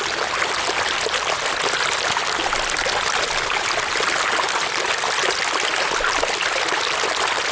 建農里, Taitung City - waves and Brook
At the seaside, Sound of the waves, Brook, Very hot weather
Zoom H6 XY